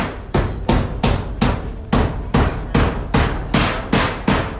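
A hammer driving nails while roofing, with quick, evenly spaced blows at close to three strikes a second, each one ringing briefly.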